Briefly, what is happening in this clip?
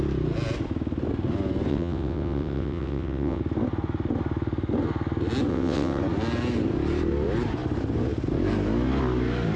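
A 2022 Gas Gas EX250F's single-cylinder four-stroke engine being ridden hard, its pitch rising and falling over and over as the throttle is worked.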